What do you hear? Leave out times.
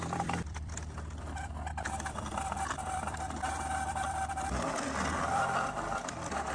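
A BMW's engine and exhaust revving and accelerating, the pitch climbing and dropping back again and again as it pulls through the gears.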